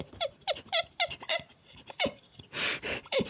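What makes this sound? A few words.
laughter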